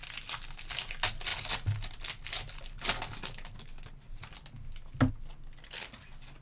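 Foil wrapper of a Donruss basketball card pack crinkling as it is torn open by hand, with one dull knock a little past halfway.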